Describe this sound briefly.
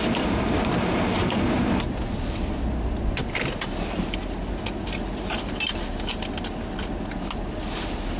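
Blizzard wind buffeting the microphone.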